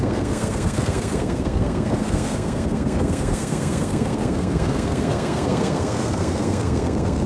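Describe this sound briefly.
Wind buffeting the microphone and water rushing past a motorboat running at speed across open sea.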